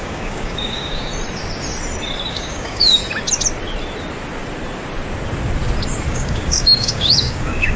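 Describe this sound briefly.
Birds chirping and calling, short high chirps scattered throughout over a steady outdoor hiss.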